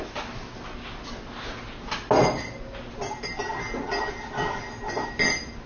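Metal spoon clinking against a mug while stirring a drink: one sharp, ringing clink about two seconds in, lighter clinks after it, and another clear clink near the end.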